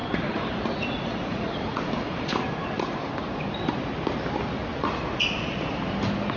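Tennis ball struck by rackets and bouncing on the court during a rally: sharp pops about once a second, over a steady background hum.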